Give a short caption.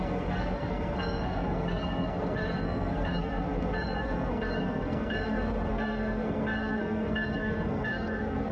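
EMD F-unit diesel locomotives running with a steady low engine drone during a switching move, while the locomotive bell rings in a steady rhythm of strikes.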